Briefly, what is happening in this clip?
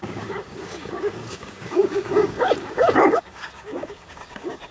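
Several Tibetan Mastiffs at a wire fence panting and giving low, rapidly repeated vocal sounds.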